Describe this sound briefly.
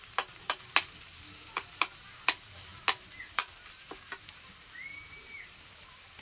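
Corned beef and sliced hotdog sizzling in a wok with a steady hiss.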